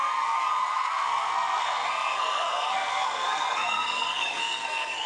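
Studio audience cheering and screaming loudly with applause. It rises abruptly at the start and eases near the end.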